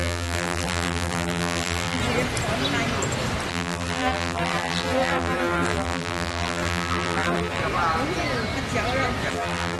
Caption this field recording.
in the Park, Children and Old people, Traffic Sound, Rode NT4+Zoom H4n